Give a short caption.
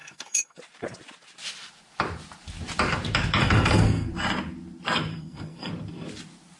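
Metal parts knocked and handled on a truck's front axle.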